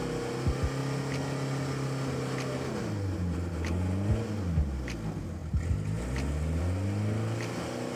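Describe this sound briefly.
Dump truck's diesel engine revving hard as the truck strains to climb a slippery muddy slope.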